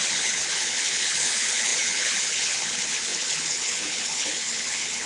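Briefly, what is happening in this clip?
Besan-coated potato slices shallow-frying in oil with a steady sizzle. A few light taps come from the wooden spatula against the pan as the slices are turned over.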